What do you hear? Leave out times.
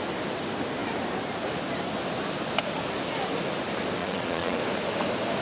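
Mountain river whitewater cascading over boulders at a waterfall: a steady, dense rush of falling water.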